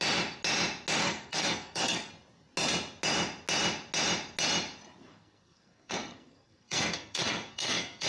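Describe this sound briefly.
Blacksmith's hand hammer striking a red-hot steel bar on an anvil, upsetting a right-angle bend into a square corner.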